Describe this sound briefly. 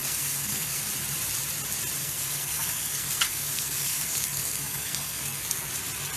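Kobe beef steak sizzling steadily on a steel teppanyaki griddle, with a couple of sharp clicks as the chef's knife and spatula touch the griddle.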